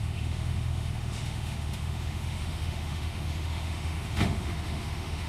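Vintage Chevrolet pickup's engine idling as the truck creeps along at walking pace, a steady low rumble. A single brief click about four seconds in.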